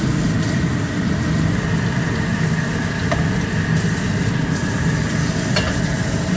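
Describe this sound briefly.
Leafy greens sizzling in a frying pan as they are stirred and turned with a spatula over a gas burner, over a steady low hum.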